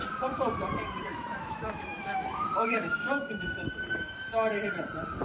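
Emergency vehicle siren wailing in a slow rise and fall. It slides down for about three seconds, sweeps back up quickly, holds, then starts falling again near the end.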